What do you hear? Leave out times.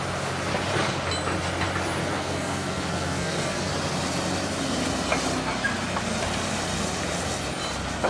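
Diesel engine of a demolition excavator running steadily, with a few sharp knocks spread through.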